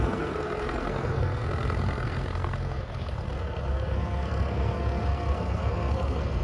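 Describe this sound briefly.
Vintage tractor engine running steadily.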